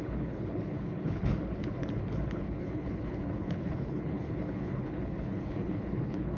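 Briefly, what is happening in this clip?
Road and engine noise heard from inside a moving car's cabin: a steady low rumble, with a few brief clicks and rattles along the way.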